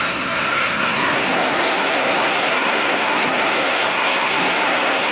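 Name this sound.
jet engine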